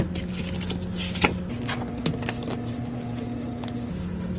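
Paper photocards and sticker sheets being handled and set down on a desk: a few soft taps and light rustles over a faint steady hum.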